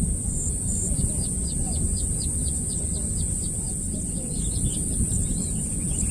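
A small bird calling in a quick, even run of short high chirps, several a second, over a steady low rumble.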